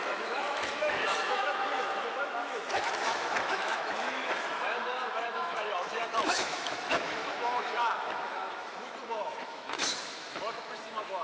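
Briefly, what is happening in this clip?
Boxing gloves landing punches in a few sharp smacks.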